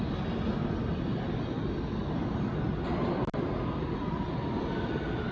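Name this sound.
subway train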